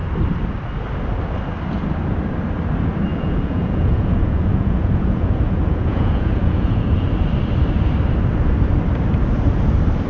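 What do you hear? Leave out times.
Wind rushing over the microphone of an action camera riding on a moving bicycle, a steady low rumble.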